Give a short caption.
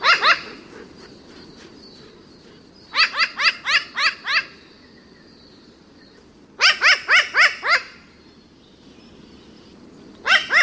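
New Caledonian crow calling.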